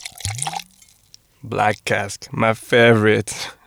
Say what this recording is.
Speech > Solo speech
Surfer dude - Black cask my favoruite
Subject : Recording my friend going by OMAT in his van, for a Surfer like voice pack. Here a line when I popped out the.PLANTATION RUM Black Cask Barbade Venezuela Date YMD : 2025 August 06 Location : At Vue de tout albi in a van, Albi 81000 Tarn Occitanie France. Shure SM57 with a A2WS windshield. Weather : Sunny and hot, a little windy. Processing : Trimmed, some gain adjustment, tried not to mess too much with it recording to recording. Done inn Audacity. Some fade in/out if a oneshot.
2025, 20s, A2WS, Adult, August, Cardioid, Dude, English-language, France, FR-AV2, In-vehicle, Male, mid-20s, Mono, RAW, rum, Single-mic-mono, SM57, Surfer, Tascam, VA, Voice-acting